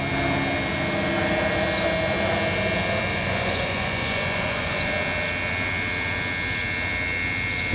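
Steam locomotive approaching slowly at low speed, a steady hissing rumble. A few sharp knocks come in near the end.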